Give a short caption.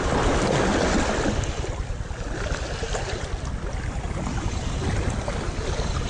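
Shallow sea water washing and lapping over a weedy rock reef, with wind buffeting the microphone.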